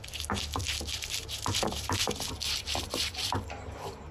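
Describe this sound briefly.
Stone roller knocking and crushing green chillies on a flat stone grinding slab.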